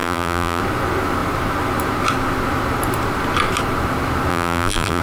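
A handful of light clicks from the computer's keys and mouse buttons, about five spread through the middle and latter part, over a steady low hum and hiss of room noise.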